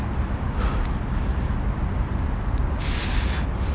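Wind buffeting the phone's microphone outdoors, a steady low rumble, with a short sharp hiss of breath about three seconds in as the exerciser breathes out hard while holding the stretch.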